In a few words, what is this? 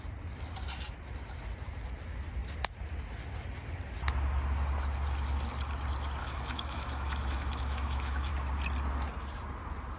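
pouring water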